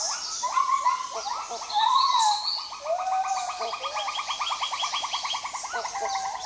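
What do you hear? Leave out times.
Tropical rainforest animal chorus: many overlapping calls, short rising whistles and rapid trills, with no single caller standing out.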